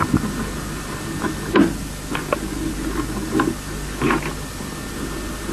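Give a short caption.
Irregular small clicks and ticks.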